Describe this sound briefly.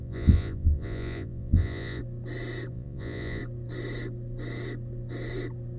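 Barn owl nestlings giving their begging calls.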